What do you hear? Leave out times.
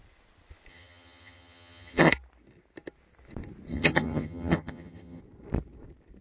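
Handling noise from a camera being carried and set up: irregular sharp clicks, knocks and scrapes.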